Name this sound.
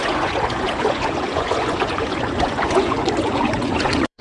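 river water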